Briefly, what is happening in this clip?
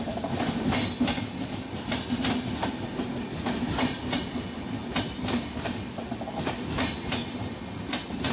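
Cholan Superfast Express's LHB passenger coaches rolling past at speed, their wheels clicking in quick clusters over the rail joints again and again, over a steady low drone and rumble of the running train.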